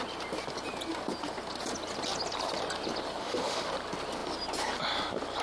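Footsteps on the deck of a suspension footbridge: irregular short knocks about every half second over a steady background hiss.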